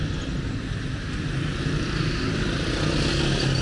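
Street traffic: a motor vehicle engine running close by, a low rumble that grows louder toward the end.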